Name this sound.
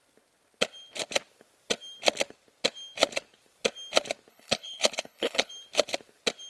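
airsoft gun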